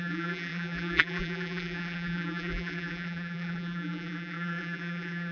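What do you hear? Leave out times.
Arctic Cat snowmobile engine running under way.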